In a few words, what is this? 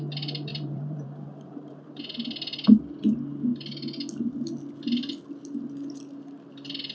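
monkey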